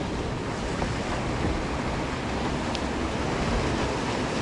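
Sea surf washing over shoreline rocks, a steady rushing noise, with wind buffeting the microphone.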